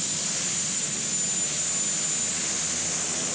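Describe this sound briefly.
Marine One, a Sikorsky VH-3 Sea King helicopter, starting up on the ground.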